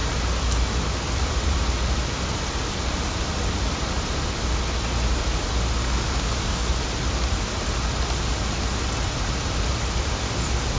Soundscapes > Nature
Light Rain - June 2025
Recorded with an iPhone XR. Different day, same phone.
birds, field-recording, nature, rain, storm, weather, wind